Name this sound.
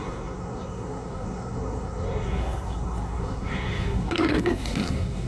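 shells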